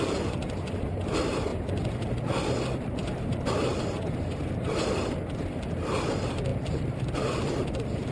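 A runner's rhythmic breathing in time with his stride, about one breath every three-quarters of a second, over the steady patter of running footfalls on the road.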